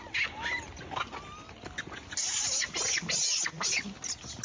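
Wild macaques screeching: several harsh, noisy calls in quick succession from about halfway through.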